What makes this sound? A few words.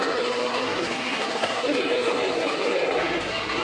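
steam whistle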